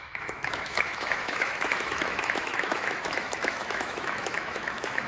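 Audience applauding in a stone church, the clapping starting suddenly and carrying on steadily.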